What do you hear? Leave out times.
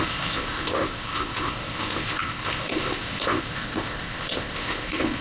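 Crab curry sizzling in a non-stick pan while a steel ladle stirs it, clicking and scraping against the pan at irregular intervals.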